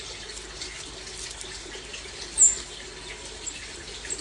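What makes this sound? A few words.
bird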